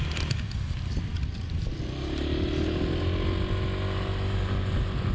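Motorbike engine running as the bike pulls away carrying two riders. From about one and a half seconds in, its pitch rises as it speeds up and then holds steady.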